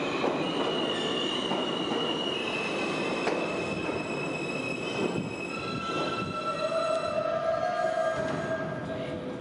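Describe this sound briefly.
R160A-2/R160B subway train pulling into an underground station.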